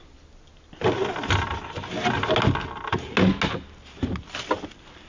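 A shotgun being slid into a hard-plastic ATV gun scabbard: a run of plastic scraping and rattling that starts about a second in, with a sharp knock a little past the middle and a few lighter knocks after.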